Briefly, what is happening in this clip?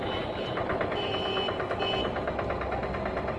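Motorcycle engine running while the bike rides along the road, a rapid, even putter of firing pulses with road noise.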